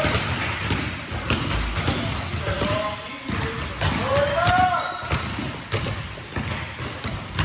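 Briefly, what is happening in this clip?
Several basketballs bouncing irregularly on a gym floor as players dribble, the thuds overlapping throughout, with a few short high squeaks.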